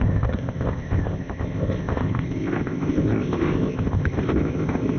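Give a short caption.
Wind buffeting the microphone over the steady running of a Honda Africa Twin motorcycle's parallel-twin engine while riding on a dirt track.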